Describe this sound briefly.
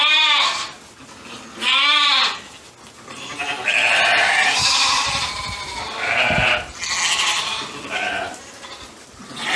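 A flock of Shetland sheep bleating, one quavering call after another with only short pauses between them.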